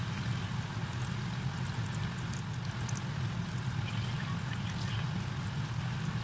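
Cubes of tofu deep-frying in a wok of bubbling oil: a steady sizzle with fine crackles, over a low steady hum.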